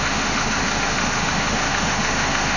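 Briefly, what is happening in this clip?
Hyundai Santa Fe common-rail diesel engine idling steadily with the oil filler cap off. The mechanic takes the pressure from the open filler as one sign of leaking compression (blow-by), though other causes are possible.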